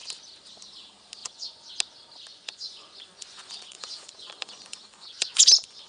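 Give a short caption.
Barn swallows giving alarm calls: many short, high chirps.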